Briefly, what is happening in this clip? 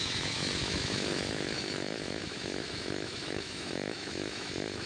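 Harbor Freight electric surface conditioning tool (drum sander) running with its abrasive drum grinding against rusty, painted steel.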